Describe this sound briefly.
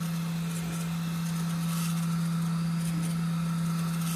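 K40 CO2 laser engraver running while it engraves wood: a steady low hum from its fans and pumps, with faint high ticking.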